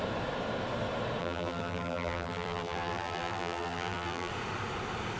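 Freight train of tank cars rolling through a level crossing, a steady rumble of wheels on rails heard from a car waiting at the gates.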